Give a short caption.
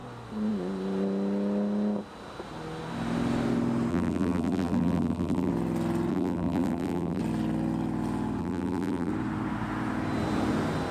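Car engines revving and accelerating away hard. The pitch rises and falls several times.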